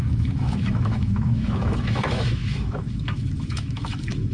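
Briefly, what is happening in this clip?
Wet cast net lifted from the water and emptied over a bait well: water running off the mesh.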